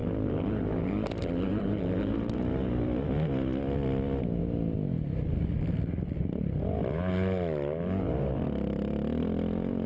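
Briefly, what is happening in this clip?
Motocross bike engine revving up and down as it accelerates and shifts, its pitch rising and falling repeatedly, with wind rushing over the helmet-mounted microphone.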